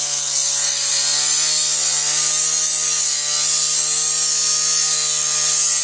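Two-stroke petrol cut-off saw running at steady high revs, its cutting disc grinding through a car's steel body with a continuous high-pitched hiss over the engine's even drone.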